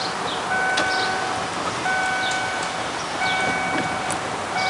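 Chevy Silverado's dashboard warning chime ringing over and over, one ding about every second and a third.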